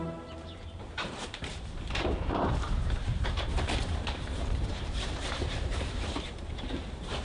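Short rustles and soft knocks of a padded nylon pizza delivery bag being handled as a cardboard pizza box is slid out of it, with a low steady rumble underneath.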